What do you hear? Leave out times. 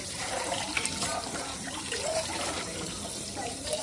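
Tap water running steadily into a sink, with a gurgling splash.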